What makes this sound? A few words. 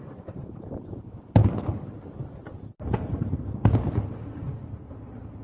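fireworks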